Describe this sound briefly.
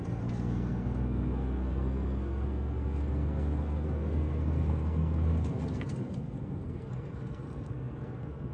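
12-valve Cummins diesel engine heard from inside the cab, pulling through the gears of a six-speed manual.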